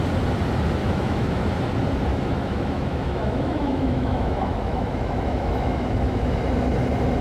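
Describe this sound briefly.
KiHa 183 diesel multiple unit running along the platform as it pulls in, its engines and wheels giving a steady loud rumble.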